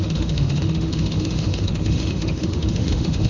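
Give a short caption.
Charter fishing boat's engine idling with a steady low drone, with a fine crackling hiss above it throughout.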